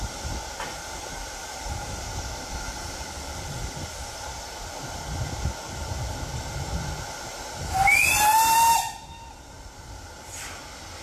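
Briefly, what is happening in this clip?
LMS Stanier Mogul 2-6-0 steam locomotive No. 13268.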